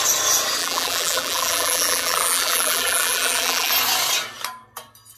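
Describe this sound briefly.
Drill-driven Dicfeos double-head metal nibbler punching its way through copper sheet, the drill running at speed with a dense, steady cutting noise.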